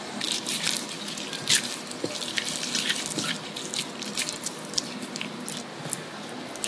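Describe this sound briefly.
Soft wet squelching and irregular small sticky clicks as a minced patty mixture is scooped from a bowl and pressed and patted into round patties between the hands.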